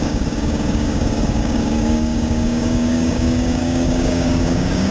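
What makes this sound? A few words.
dirt bike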